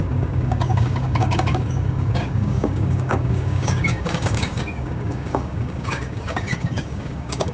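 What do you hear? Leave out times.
Scattered small clicks and taps of hands handling and fitting parts at the rear of a 1/14 scale RC truck.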